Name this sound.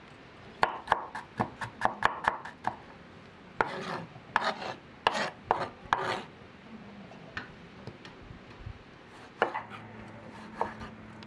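knife chopping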